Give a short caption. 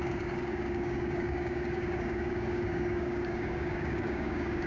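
British Rail Class 31 diesel locomotive's English Electric engine running with a steady droning note.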